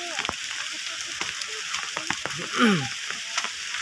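Rain falling on an umbrella held overhead: a steady hiss with many small sharp ticks of drops hitting the canopy. A brief voice sound slides down in pitch about three seconds in.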